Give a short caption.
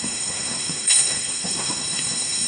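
Milk-powder jalebi dough coils deep-frying in hot oil, a steady sizzle with small pops and the scrape of a slotted spatula turning them.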